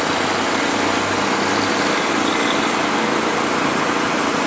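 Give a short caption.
Engine of a Ural truck-mounted crane running steadily at a constant speed while the crane works.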